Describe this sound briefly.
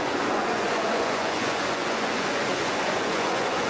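Steady rush of running water echoing in an indoor swimming pool hall, with water gushing out of a water-slide tube into its splash pool.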